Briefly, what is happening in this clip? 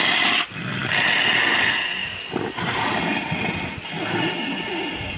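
Tigers snarling and roaring while fighting, in repeated loud bursts between quieter stretches.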